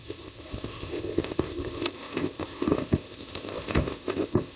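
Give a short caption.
Fingers scratching and picking at the taped seam of a cardboard shipping box and tearing at the tape and cardboard edge: irregular scrapes and crackles.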